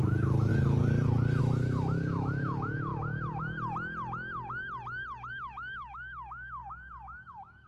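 Police motorcycle siren in a fast yelp, about three sweeps a second, each jumping up and sliding down in pitch, over the low hum of the motorcycle's engine. It cuts off abruptly about seven and a half seconds in.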